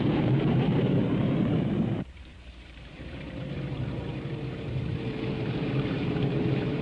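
Douglas DC-7 piston airliner engines running in a loud steady roar as the plane taxis. It cuts off abruptly about two and a half seconds in, giving way to a quieter steady hiss of the Chrysler Turbine Car on a wet road in the rain, with a faint steady whine over it.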